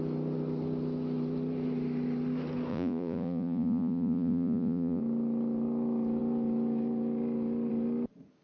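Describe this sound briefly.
Off-road competition vehicle's engine revving up and down over and over as it works through deep mud.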